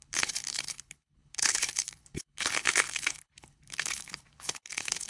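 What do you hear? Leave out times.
Dried plaster clay being cracked and peeled off round balls by hand.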